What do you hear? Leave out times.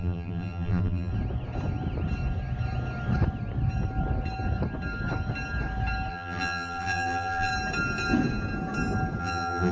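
Diesel road-switcher locomotive running as it rolls slowly past close by, a steady low rumble, with a steady high whining tone over it for most of the time.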